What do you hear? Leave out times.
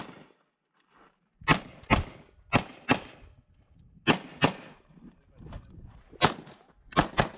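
Rapid pistol gunfire during a USPSA stage run: dozens of shots, many fired in quick pairs, with short pauses between strings. A brief metallic ring follows a few of the shots.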